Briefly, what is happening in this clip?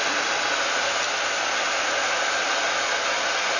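Handheld hair dryer running steadily, blowing onto a wet rabbit's fur: an even rush of air with a faint low hum underneath.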